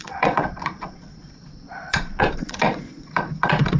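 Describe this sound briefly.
Irregular metallic clicks and clinks of hand tools and loose engine parts as a piston and connecting rod are taken out of a small UTV engine on the bench.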